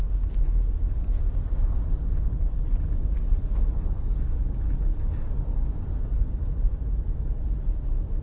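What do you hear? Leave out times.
A car driving along a paved road: a steady low rumble of engine and tyre noise that stays even throughout.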